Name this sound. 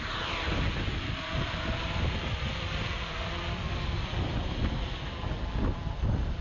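drone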